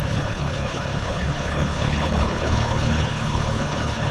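ATV engine running steadily while the quad drives through a tunnel: a low, even drone.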